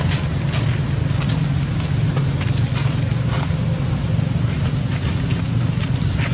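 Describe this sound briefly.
Steady low outdoor rumble.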